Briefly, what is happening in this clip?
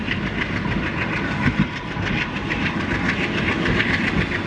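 Moving diesel-hauled express train, pulled by an ALCO WDG-3A locomotive, with wheels clattering over the rail joints, heard from on board.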